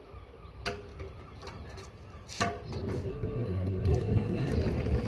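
Kick scooter wheels rolling on hard ground, a rough rumble that builds and grows louder from about two and a half seconds in as the scooter comes closer, after two sharp clicks.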